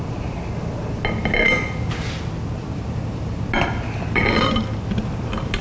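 A large kitchen knife clinking against the cake plate as a slice of cake is cut. There are ringing clinks a little over a second in, the loudest close to the two-second mark, a sharp one near four seconds followed by a short cluster, then a few light ticks.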